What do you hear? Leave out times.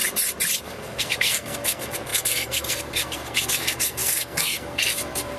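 Gloved hands and a trowel scraping and rubbing across the surface of freshly packed castable refractory, smoothing it level in the steel ring.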